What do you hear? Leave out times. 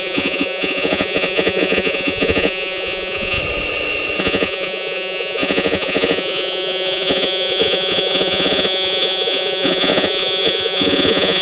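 Electric hand mixer running at medium speed, its twin wire beaters whisking egg whites into foam for meringue in a metal bowl.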